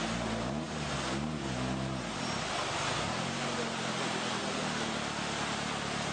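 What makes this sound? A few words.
4x4 engine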